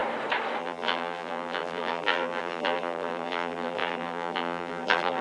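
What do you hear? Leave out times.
Steady low hum of a departing cargo ferry's engines.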